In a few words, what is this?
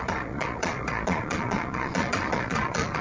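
teaspoon stirring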